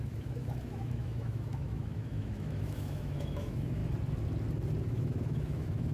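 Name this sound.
traffic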